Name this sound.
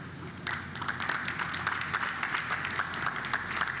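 applause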